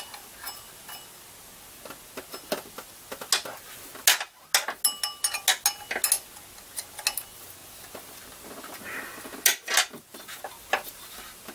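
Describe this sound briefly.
Scattered sharp metallic clicks and clinks of hand tools tightening the bolts on a water pump pulley, with a long screwdriver wedged between the bolt heads to keep the pulley from turning.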